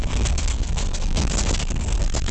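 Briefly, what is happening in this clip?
City bus with faulty suspension driving, heard loud at the driver's seat: a constant heavy low rumble with dense, irregular rattling and knocking throughout. The knocking comes from the failed suspension.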